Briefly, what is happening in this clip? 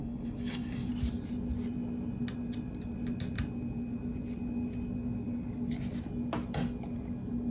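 Scattered small metal clicks and taps from a screwdriver and a metal hard-drive caddy being handled, a few sharper clicks standing out.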